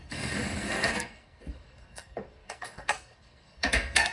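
Cordless impact wrench hammering for about a second as it spins off the fuel tank strap bolt, followed near the end by a few sharp knocks of metal parts being handled.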